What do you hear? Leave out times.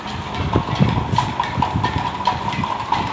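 Ceiling fan running at full speed and shaking, thrown off balance by a mobile phone fixed to one blade, making rhythmic low thumps. Over this, the phone's ringtone rings with a pulsing tone as it spins on the blade, showing that the incoming call has connected.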